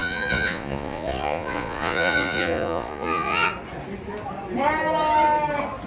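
Goats bleating in a barn, several separate wavering calls of up to about a second each.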